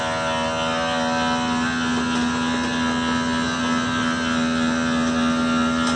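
Electric motor of a travel trailer's Accu-Slide slide-out running steadily as the slide room extends: a constant buzzing hum that holds one pitch throughout.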